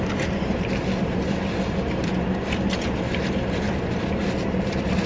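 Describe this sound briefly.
Steady hum of a running car heard inside the cabin, under the small sounds of someone chewing a gyro.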